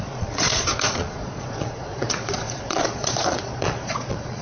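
Thin plastic slime tub being handled and closed: a scattered series of sharp plastic clicks and crackles.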